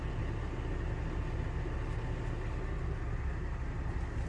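Coleman Mach rooftop air conditioner running steadily while cooling, a constant rush of blowing air over a low hum, heard from inside the truck's sleeper cab.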